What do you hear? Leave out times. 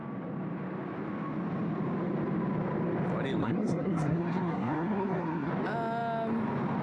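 Road traffic on a steel truss bridge.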